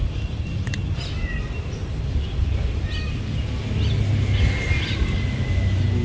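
Outdoor background noise with a steady low rumble, scattered short bird chirps and a longer thin whistle past the middle, and a few sharp clicks, the clearest about half a second in and near the end.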